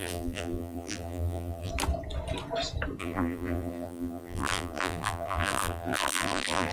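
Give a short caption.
Crinkling and clicking of a plastic water bottle and an MRE flameless ration heater bag being handled while water is poured into the heater bag.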